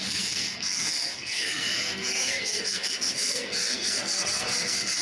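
Light blue coloured pencil scratching over a paper book page as the area is shaded in, faint at first, then settling into quick back-and-forth strokes, about four a second, from about halfway through.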